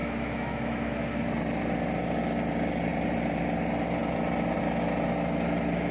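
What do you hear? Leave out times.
Volvo crawler excavator's diesel engine and hydraulics running steadily, with its vibratory sheet-pile hammer attached.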